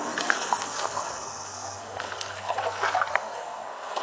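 Shallow river water trickling and splashing, with small irregular splashes.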